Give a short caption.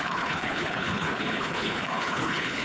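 High-pitched shouting voices across an outdoor football pitch.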